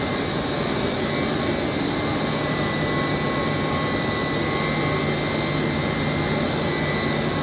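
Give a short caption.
Steady machinery noise of a chiller plant room in operation: a Trane screw chiller's compressor and the chilled-water pumps running together, a constant low hum under several steady high whining tones.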